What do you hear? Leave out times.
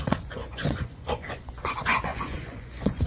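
Two dogs, a small terrier and a collie-type dog, play-fighting, with short, irregular bursts of dog vocalising and panting.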